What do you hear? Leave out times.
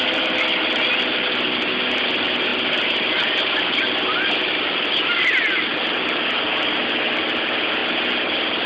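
Light aircraft's engine and propeller heard inside the cabin in flight: a loud, steady drone.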